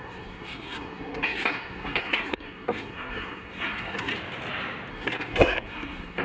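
Steel reinforcing bar being bent by hand with a lever bending bar on a wooden jig: irregular metallic clinks and clanks of rod and bar against the pins. One sharp click comes about two and a half seconds in, and a cluster of louder clanks comes near the end.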